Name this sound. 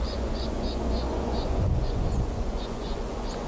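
bird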